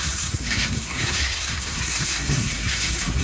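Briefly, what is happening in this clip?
Wind buffeting the microphone of a camera on a moving bicycle, an irregular low rumble, with the tyres running over a rough gravel path.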